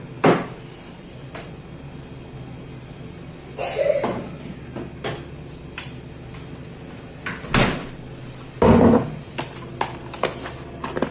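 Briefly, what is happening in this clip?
Irregular knocks and clunks of kitchen work, about a dozen separate strokes.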